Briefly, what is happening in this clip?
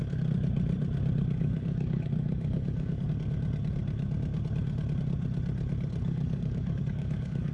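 Boat's outboard motor running steadily at low trolling speed, a constant low drone with no change in pitch.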